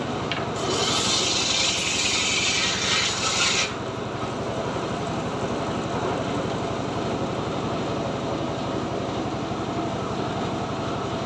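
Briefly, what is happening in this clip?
Homemade engine-driven circular saw bench ripping a hardwood log lengthwise.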